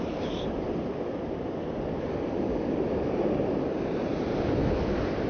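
Steady wind buffeting the microphone over surf washing on the beach, growing a little louder midway.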